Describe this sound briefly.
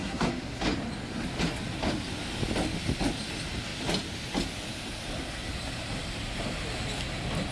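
Slow-moving diesel train of a Class 37 locomotive with its English Electric V12 engine, hauling four Class 20 locomotives past the platform. A low engine rumble builds as the locomotives draw past.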